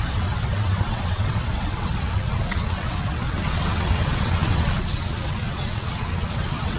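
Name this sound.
ambient noise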